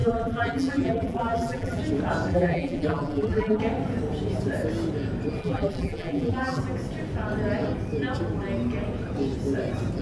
neoscenes: miners memorial in airport lounge